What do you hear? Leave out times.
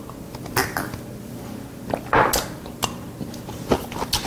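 Close-up eating sounds: a spoonful of steamed shrimp taken into the mouth, with scattered soft clicks and taps from a metal spoon and a small glass shot glass set down on a wooden table.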